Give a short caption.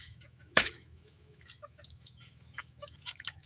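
A heavy cleaver chopping into a pig's head on a wooden block.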